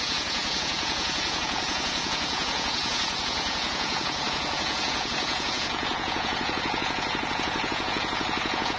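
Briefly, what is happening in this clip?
Single-cylinder horizontal diesel engine running steadily, driving a circular sawmill blade.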